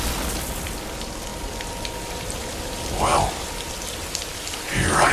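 Heavy rain falling steadily on pavement, with a short louder sound about halfway through and a bigger burst a little over four and a half seconds in.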